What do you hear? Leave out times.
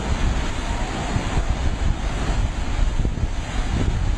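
Sea surf surging into a rocky tidal pool, a loud, continuous rush of churning white water pouring over rock ledges, with wind buffeting the microphone.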